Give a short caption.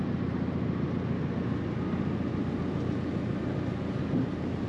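Steady running noise of a heavy vehicle, even and unchanging throughout.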